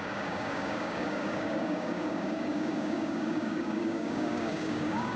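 A full field of motocross bikes accelerating hard off the start together, many engines at high revs blending into one dense, steady noise.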